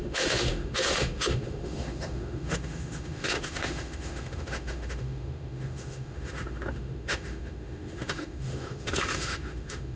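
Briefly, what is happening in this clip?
Paper being wound into an Empire No. 2 typewriter by its platen knob.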